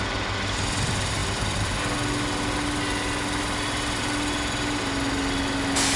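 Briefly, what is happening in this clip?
Crane truck's engine running steadily while the crane hoists a sailboat.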